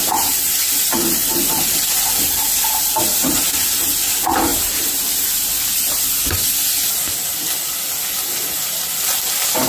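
Diced bacon, calabresa sausage and onion sizzling steadily as they fry in oil in a saucepan, with a few sharp knocks of the stirring utensil against the pan.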